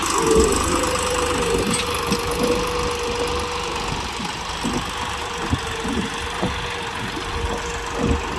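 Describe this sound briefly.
John Deere 5405 tractor's three-cylinder diesel engine running under load while pulling a single-tyne subsoiler through hard ground.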